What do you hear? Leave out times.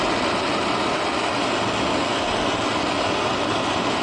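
Hand-held gas torch flame burning with a steady rushing hiss as it heats a sheet-metal tank for soft soldering.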